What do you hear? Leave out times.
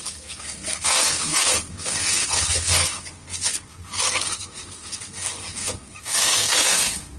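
Plastic bag being opened and peeled off a ball of plantain fufu.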